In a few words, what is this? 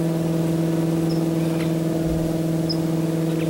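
hum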